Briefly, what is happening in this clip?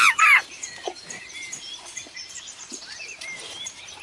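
A monkey's loud call.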